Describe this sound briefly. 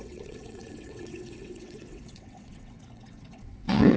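Toilet flushing.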